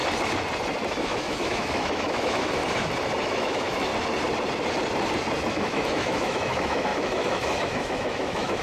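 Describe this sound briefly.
Electric-hauled container freight train passing close by, the wagons' wheels clicking in a steady rhythm over the rail joints.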